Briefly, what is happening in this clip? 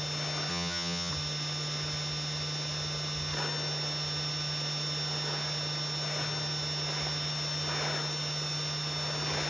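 Steady low hum with an even hiss.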